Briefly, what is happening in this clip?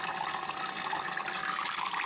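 Water running from a camper van's sink tap in a steady stream, splashing into a plastic measuring jug.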